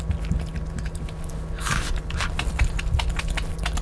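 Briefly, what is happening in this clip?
Close-up eating sounds: chewing and biting, with many small scattered clicks and crunches, over a steady low hum.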